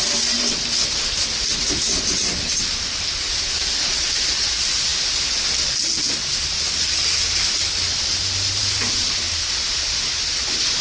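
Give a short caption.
High-pressure water jet hissing as it sprays the metal panels of a combine harvester, with several short louder bursts as the jet sweeps across the machine.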